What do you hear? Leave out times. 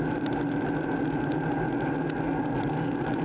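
Dual-motor electric longboard riding on asphalt, heard from deck level.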